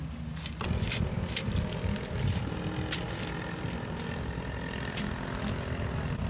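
Aluminium foil crinkling and clicking in short bursts as raw meat is cut and lifted on it, over a steady low rumble.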